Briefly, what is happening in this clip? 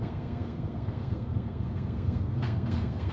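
Passenger train heard from inside the carriage while moving: a steady low rumble of the running gear, with scattered sharp clicks and knocks from the wheels on the rails.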